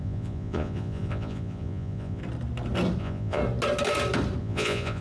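Tin snips cutting metal drip edge: a quick run of sharp metallic snips and crinkles with a slight ring, starting about two and a half seconds in and lasting about two seconds.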